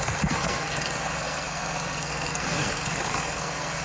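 A few light computer-keyboard keystroke clicks in the first second, then a faint steady low hum.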